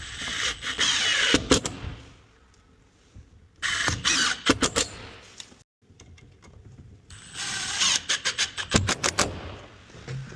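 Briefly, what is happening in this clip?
Milwaukee cordless impact driver driving screws into a wooden door to fix a steel security bar, in four short bursts of rapid clicking over the motor's whine, with quieter pauses between them.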